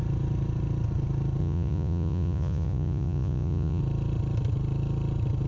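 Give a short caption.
Dirt bike engine idling steadily, heard close up from the bike itself.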